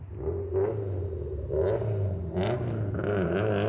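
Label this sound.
engine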